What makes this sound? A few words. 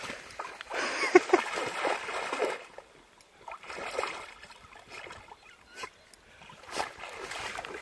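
dog splashing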